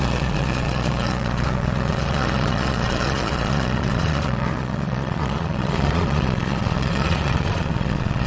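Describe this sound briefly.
Mud motor's small gas engine pushing a jon boat, running steadily under throttle.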